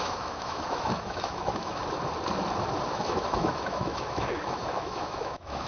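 Pool water splashing and churning as a swimmer thrashes his arms, loudest at the start, with a brief dropout near the end.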